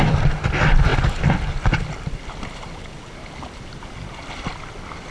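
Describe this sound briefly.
Shallow seawater splashing and sloshing close by as it is waded through, in an uneven run of splashes.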